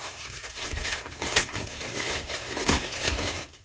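A plastic postal bag rustling and crinkling as it is torn open and a bubble-wrapped box is pulled out of it, with a couple of sharper crackles.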